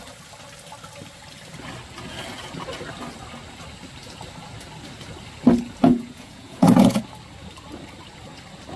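Water running and pouring, with three short, loud sounds: two close together about five and a half seconds in and a longer one about a second later.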